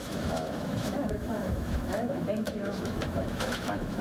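Indistinct chatter of several people talking among themselves at once, with a few light clicks and knocks.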